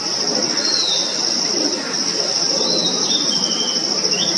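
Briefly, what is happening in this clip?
Steady high-pitched insect drone.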